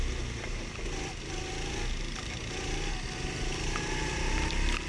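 Go-kart engine running, heard on board: the engine eases off about a second in, then its pitch climbs steadily over the last couple of seconds as the kart picks up speed.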